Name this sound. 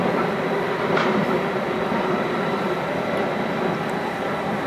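machinery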